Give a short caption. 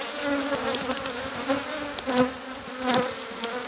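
Swarm of honeybees buzzing around an open hive, a steady hum that wavers in pitch as bees fly close, with a few light knocks.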